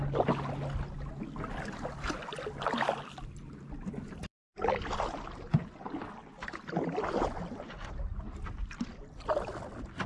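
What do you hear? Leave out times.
Canoe paddling on a lake: the paddle blade dipping and pulling through the water with small irregular splashes and trickles, and water lapping against the canoe's hull as it glides.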